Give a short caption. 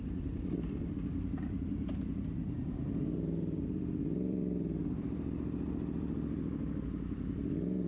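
Several sport motorcycle engines running together at idle.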